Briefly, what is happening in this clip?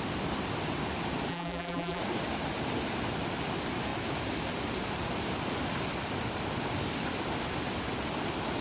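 Fast mountain stream rushing over rocks and rapids: a steady, unbroken rush of white water.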